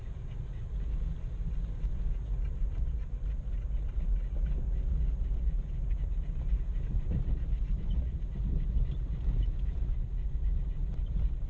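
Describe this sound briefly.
Jeep ZJ Grand Cherokee heard from inside the cabin as it crawls over a rough dirt and gravel trail: a steady low rumble of engine and tyres with small jolts from the bumps.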